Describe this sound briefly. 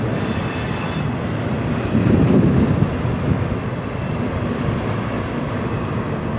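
BNSF double-stack intermodal train's well cars rolling past with a steady rumble, their wheels squealing in several high-pitched spells.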